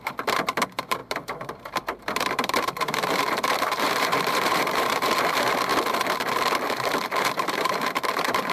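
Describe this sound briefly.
Hail clattering on an Abarth's roof and windscreen, heard from inside the cabin.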